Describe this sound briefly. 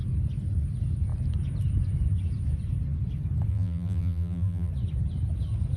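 Steady low wind rumble on the microphone.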